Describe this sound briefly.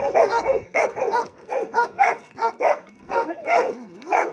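Belgian Malinois barking rapidly and continuously in volleys with brief pauses: the drive barking of a dog being worked up by a decoy in protection bite training.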